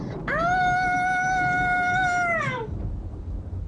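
A child's long cry of dismay: one held high note about two seconds long that rises at the start and sinks away at the end. A low rumble follows near the end.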